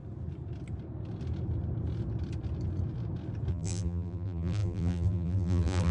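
Low, steady rumble of a moving car heard from inside the cabin, growing louder towards the end, with a brief hiss about three and a half seconds in.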